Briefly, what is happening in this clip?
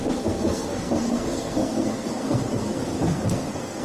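Detroit People Mover car running along its elevated guideway, heard from inside the car.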